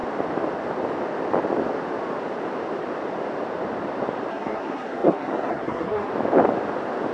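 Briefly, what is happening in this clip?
Steady rush of surf and wind, with wind buffeting the microphone in a few brief bumps.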